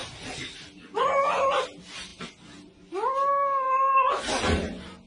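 A cat yowling in drawn-out calls, the longest about a second and held on one pitch, followed by a short noisy burst.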